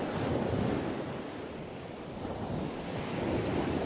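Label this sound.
ocean waves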